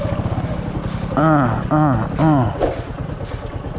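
Motorcycle engine running at low speed with a steady, even putter on a rough muddy track. About one and a half seconds in, a man's voice goes "aa, aa, aa" three times.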